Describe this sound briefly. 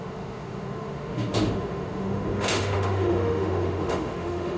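Scattered knocks and clunks of someone moving and handling things.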